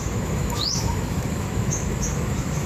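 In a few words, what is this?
bird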